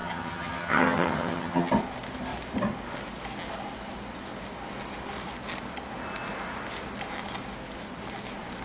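Metal knitting needles clicking faintly against each other, with the yarn rubbing, as stitches are worked in single rib. A rustle and a few louder knocks come between about one and three seconds in.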